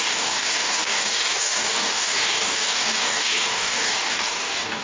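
Hands working aloe vera gel through wet, curly hair: faint wet swishes and rustling as the fingers pull through the strands.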